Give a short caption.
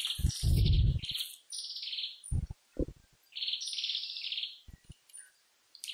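Bird calls: several bursts of short trilled notes, some falling in pitch.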